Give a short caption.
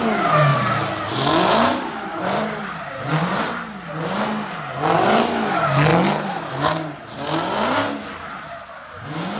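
Dodge Challenger doing donuts on asphalt.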